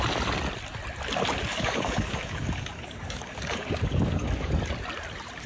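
River water rippling and sloshing close to the microphone, with wind buffeting the microphone in uneven gusts.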